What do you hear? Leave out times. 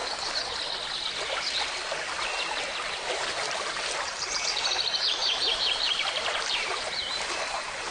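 Steady rush of a running stream.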